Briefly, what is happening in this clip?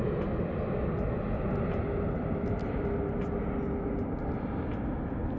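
Jet airliner flying low overhead: a steady engine rumble with a held hum that slowly fades.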